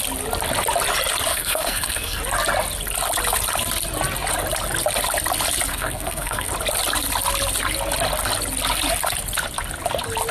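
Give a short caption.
Water splashing and sloshing in a steel bucket as raw chicken pieces are rubbed and washed by hand.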